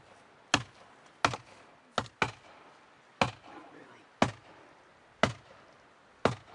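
Steel sledgehammer striking the top of a locust-wood fence post, driving it into the ground: about ten sharp blows, a little quicker at first and then roughly one a second, one of them a quick double hit.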